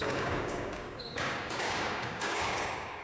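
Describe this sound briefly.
Squash rally in an echoing squash court.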